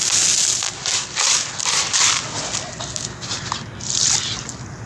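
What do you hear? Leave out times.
Hands digging into and crunching dry, gritty crumbled dirt in a plastic tub.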